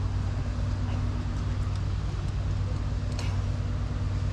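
A vehicle engine idling nearby, a steady low hum, with a faint click about three and a half seconds in.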